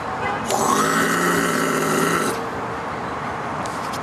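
A man throat-singing two notes at once: a single harsh, held note of about two seconds, starting just under a second in, with a strong high overtone ringing above the low drone.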